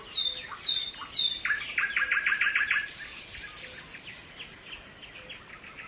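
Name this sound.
songbird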